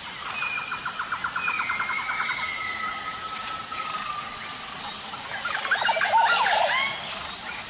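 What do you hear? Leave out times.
Tropical jungle ambience.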